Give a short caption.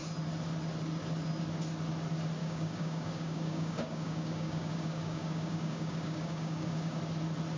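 Steady low hum of commercial kitchen machinery, even throughout, with a few faint clicks of a knife touching a cutting board as tuna is sliced.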